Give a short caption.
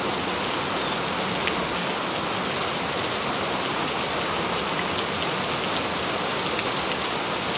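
Gentle rain falling steadily in an even patter.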